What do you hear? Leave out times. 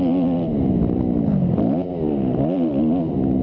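250 cc four-stroke motocross bike engine at full race pace, loud and continuous, revving up and falling back again and again as the rider opens and closes the throttle through the gears and corners.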